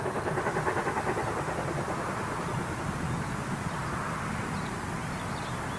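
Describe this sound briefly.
Distant steam locomotive working hard, its exhaust chuffing steadily as it pulls its train.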